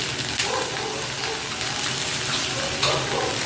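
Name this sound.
sizzling food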